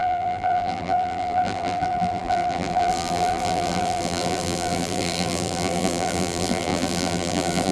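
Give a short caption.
Level-crossing alarm bell ringing in a steady repeating ding, while a Tobu 200 series limited express electric train rolls slowly past over the station approach tracks.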